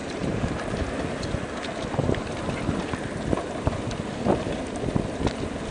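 Bicycle riding along a paved path, picked up by a camera mounted low on the bike: wind buffeting the microphone over a steady rolling rumble, with irregular knocks and rattles.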